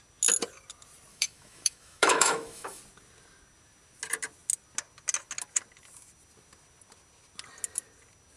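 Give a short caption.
Hand tools clinking and clicking on metal as a spark plug is run into the cylinder head of a Ford 300 straight-six and tightened: scattered sharp clicks and short rattles.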